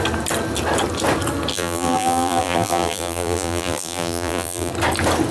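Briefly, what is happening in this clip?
Close-miked eating sounds of a man chewing mouthfuls of fish curry and rice eaten by hand: wet chewing and lip-smacking with many quick, irregular sharp clicks. A faint steady hum runs underneath.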